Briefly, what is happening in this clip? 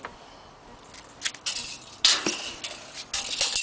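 Clicks and light metallic rattles of a steel tape measure being handled, its blade and end hook sliding and tapping against a wooden table top.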